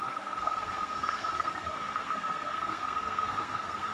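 Steady background noise: an even hiss with a faint, constant high whine running through it.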